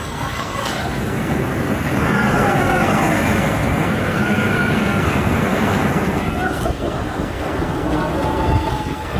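A steel roller coaster train rumbles along its track, swelling as it passes, while riders give several long, high screams over the rumble.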